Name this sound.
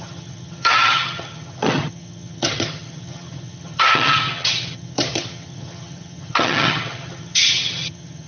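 softball bat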